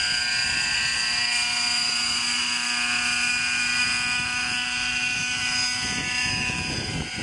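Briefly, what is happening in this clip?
Radio-controlled scale Hughes 500 helicopter flying.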